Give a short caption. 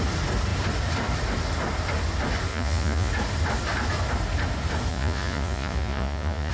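LMS Coronation Class Pacific steam locomotive No. 46233 'Duchess of Sutherland' and its support coach running through the station and away. The wheels clatter over the rail joints and pointwork, with steam hissing.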